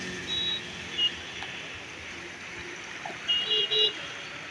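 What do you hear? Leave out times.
A motor vehicle passes close by.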